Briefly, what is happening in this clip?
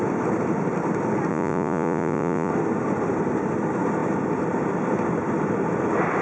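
Cabin noise of a Boeing 757 on the ground just after landing: the jet engines and the airflow make a steady rushing sound.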